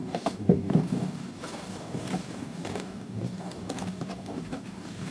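Cardboard box and bubble-wrap packaging being handled: irregular rustles, taps and clicks as the box is opened and the wrapped reel lifted out, the loudest about half a second in.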